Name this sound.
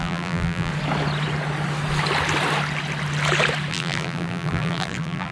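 water lapping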